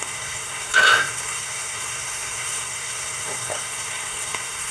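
Chopped onions sizzling steadily in olive oil in a frying pan, sautéing as they start to take colour. One sharp clack about a second in, and a couple of faint ticks later.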